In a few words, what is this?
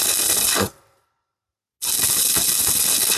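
welding arc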